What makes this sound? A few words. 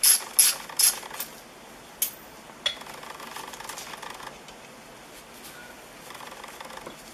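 ratchet wrench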